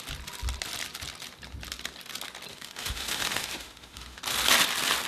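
Paper bag crinkling and rustling as a cookie is handled inside it, with a louder stretch of crinkling about four and a half seconds in.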